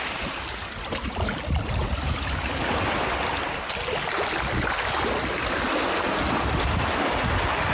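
Sea water lapping and splashing softly around a dog swimming along, with gusts of wind rumbling on the microphone.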